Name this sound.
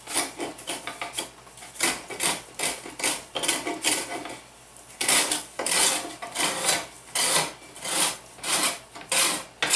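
cabinet scraper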